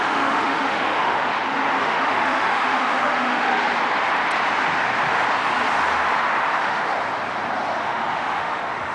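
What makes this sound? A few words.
road traffic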